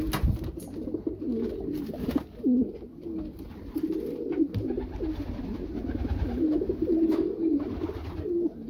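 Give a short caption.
Racing pigeons cooing, an unbroken run of low, rolling coos.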